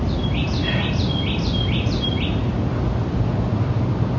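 A bird singing faintly: a quick run of about five repeated high chirping phrases, about two a second, that ends about halfway through, over faint outdoor background noise.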